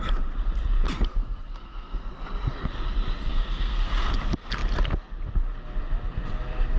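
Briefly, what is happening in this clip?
Wind buffeting an action camera's microphone over rushing, splashing seawater as a stand-up paddleboard rides a breaking wave in the surf.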